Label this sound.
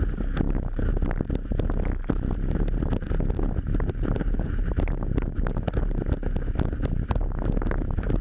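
rushing water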